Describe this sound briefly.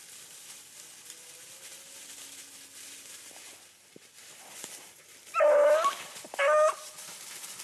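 Beagles barking.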